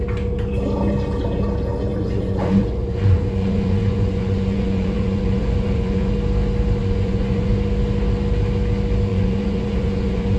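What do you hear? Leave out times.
Fisher & Paykel WM1480P front-loading washing machine in its intermediate spin, the drum motor holding a steady whine.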